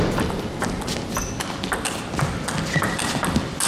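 Table tennis rally: a quick, irregular run of faint, sharp clicks as the celluloid-type ball is hit by the rubber-covered bats and bounces on the table.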